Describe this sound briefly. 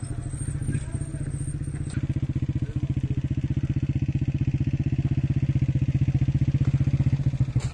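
Small motorcycle engine running steadily close by.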